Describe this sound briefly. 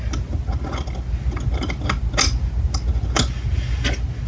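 Objects being handled close to the microphone: light rustling and scattered sharp clicks.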